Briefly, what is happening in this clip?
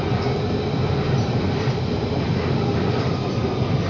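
Train running through the station on the rails.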